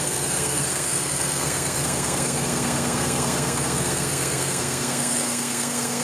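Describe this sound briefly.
Mitsubishi S12A2 V12 diesel engine of a Kohler 760 kW standby generator set running steadily at governed speed.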